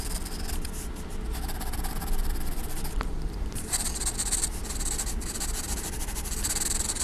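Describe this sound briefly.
Staedtler graphite pencil shading on sketch-pad paper: a dry, scratchy rubbing of the lead in runs of quick strokes, broken by brief pauses.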